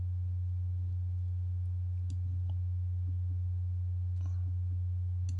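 Steady low electrical hum, like mains hum in the recording, with a few faint computer-mouse clicks as a line is drawn on a schematic.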